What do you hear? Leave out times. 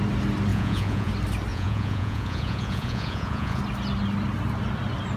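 A steady low motor hum, with faint bird chirps over it.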